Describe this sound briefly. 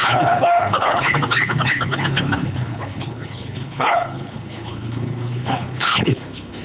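Close-up eating sounds of fried pork leg being bitten and chewed, with sharp crunching snaps as the loudest events.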